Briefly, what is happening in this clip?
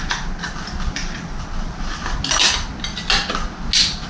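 Small plastic clicks and rattles as a motorcycle speedometer and its wiring-harness connector are handled and fitted into a gauge pod.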